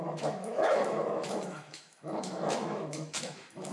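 Two Entlebucher Mountain Dogs growling in play as they tug on a toy: a rough, continuous growl that breaks off briefly about halfway through.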